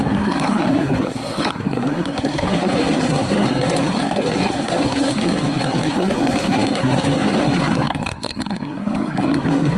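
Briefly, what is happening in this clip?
Wind rushing over the microphone of a bike-mounted action camera, mixed with tyre noise on asphalt, as a road bicycle rides along at about 11 to 16 mph. It is a steady, rumbling noise that wavers in strength and drops briefly a few times.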